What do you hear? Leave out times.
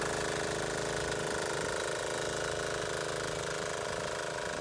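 DNYSYSJ 196cc single-cylinder four-stroke diesel engine running loud and steady under load, driving a rear-tine tiller through soil. It makes a hard diesel clatter, and its note shifts a couple of times as the load changes.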